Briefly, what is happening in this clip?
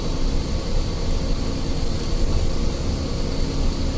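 City bus driving at a steady speed, heard from inside the passenger cabin: a continuous low engine and road rumble with a steady hum over it.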